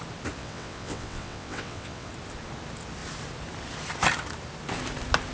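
Light footsteps and scattered rustling in dry forest litter as a backpack is carried and handled. There is a louder rustle about three and a half seconds in and a sharp click about a second later.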